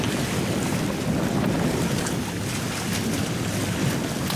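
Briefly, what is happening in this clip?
Wind noise on an outdoor microphone, a steady low rumble, over the wash of open water, with a few faint knocks.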